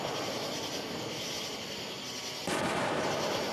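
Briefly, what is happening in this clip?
Aerial firework shells bursting.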